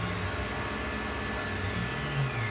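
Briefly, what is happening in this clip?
Tormach 1100 CNC mill cutting a bolt knob in a roughing pass.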